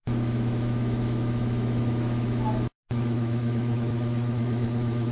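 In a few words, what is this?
hum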